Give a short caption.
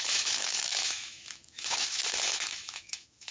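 Thin clear plastic bags of diamond-painting rhinestones crinkling as they are handled, in several bouts of rustling with short pauses between.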